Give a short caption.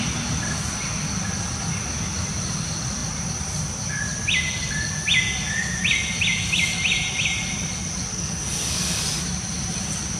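Outdoor tree-canopy ambience: a steady low rumble under a thin, high, steady insect drone.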